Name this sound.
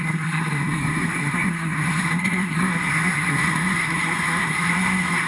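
race car engine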